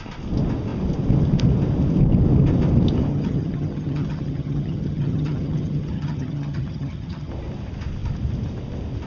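A long roll of thunder that swells about half a second in and slowly fades, with rain falling and scattered drops ticking.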